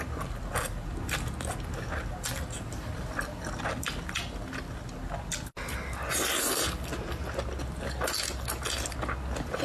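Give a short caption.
Close-miked slurping and chewing of wide liangpi noodles in sesame sauce: wet mouth sounds with soft chewing clicks throughout, broken by several loud slurps.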